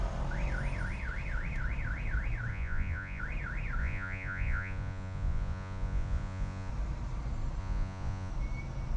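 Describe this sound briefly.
Car alarm sounding in the street.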